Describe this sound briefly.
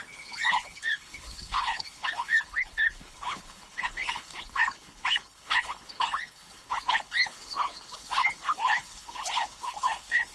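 Pack of young podenco hounds yelping in many short, high-pitched cries in quick succession while chasing a rabbit through the scrub.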